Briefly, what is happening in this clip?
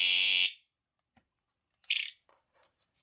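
Siemens UMMT-MCS multi-tone fire alarm horn sounding the Code 3 temporal pattern, the standard fire evacuation signal.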